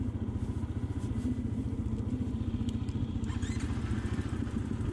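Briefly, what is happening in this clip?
Dirt bike engine running while riding over a gravel track.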